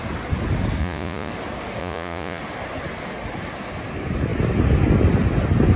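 Small waves breaking and washing up the beach, mixed with wind on the microphone; the rumble grows louder about four and a half seconds in.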